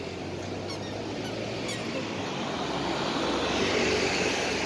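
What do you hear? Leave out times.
Road traffic.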